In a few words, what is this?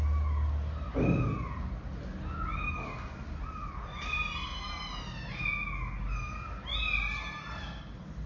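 kitten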